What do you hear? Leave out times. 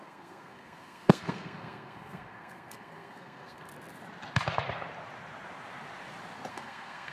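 Fireworks bursting in a display.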